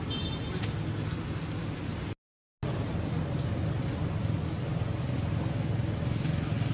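Steady low rumble and hiss of outdoor background noise, broken twice by sudden half-second dropouts to silence, about two seconds in and again near the end.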